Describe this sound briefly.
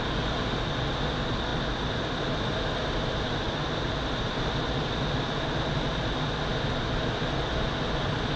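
Steady rushing of airflow over the canopy of a Twin Astir glider on final approach, with a steady high whistle over it and no engine.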